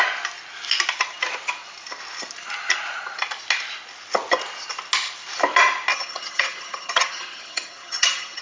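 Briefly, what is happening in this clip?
Spanner and loose metal parts clicking and clinking on the exhaust manifold nuts of a Ford flathead V8 as the nuts are undone: an irregular run of sharp metallic clicks and taps, busiest in a few clusters.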